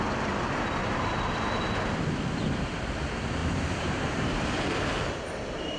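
Street traffic noise from buses and cars, with wind buffeting the microphone. The noise gets quieter about five seconds in.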